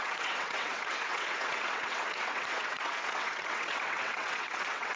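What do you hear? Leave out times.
Large audience applauding steadily, many hands clapping at once.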